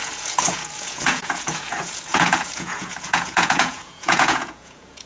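Seasoned beef and vegetables being mixed by a gloved hand and a wooden spoon in a stainless steel bowl: wet squishing, with the spoon knocking and scraping against the metal bowl in several sharp strokes. It goes quieter near the end.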